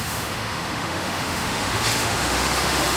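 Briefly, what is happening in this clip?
Road traffic noise.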